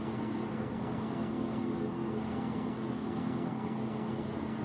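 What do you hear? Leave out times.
ATR 42-500 turboprop engines and propellers heard from inside the cabin: a steady, even drone with a strong low hum and a faint high whine above it.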